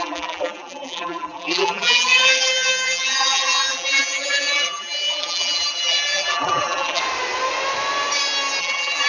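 Electric hand planer running and shaving the surface of a reclaimed pallet plank: a steady motor whine that rises in pitch about a second in, then holds, sagging briefly about six seconds in.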